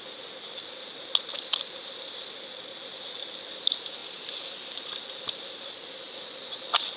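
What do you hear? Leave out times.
Underwater sound through a GoFish Cam in its waterproof housing.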